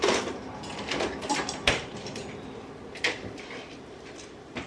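Refrigerator and freezer doors being opened and the shelves rummaged: a string of knocks and clunks from doors and items being handled, the loudest about two seconds in.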